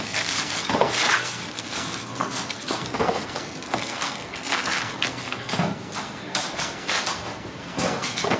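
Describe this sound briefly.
Coconuts being chopped with a large knife.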